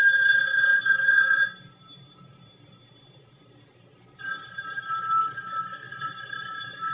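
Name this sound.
telephone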